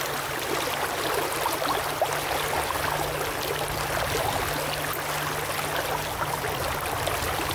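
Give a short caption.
Shallow river riffle: water rushing and splashing over rocks close to the microphone, a steady, fluctuating rush.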